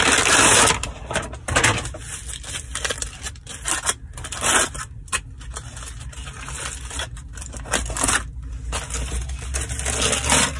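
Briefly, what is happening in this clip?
Aluminium foil wrapper being torn open and peeled back from a burrito.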